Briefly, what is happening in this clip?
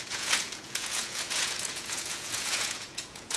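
Clear plastic bag crinkling and rustling in irregular bursts as the foam fuselage of an RC jet is worked out of it.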